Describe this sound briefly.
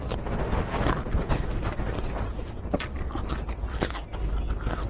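Close-up crunchy biting and chewing of small, hard, unripe green fruit, with many crisp crackles as it breaks between the teeth.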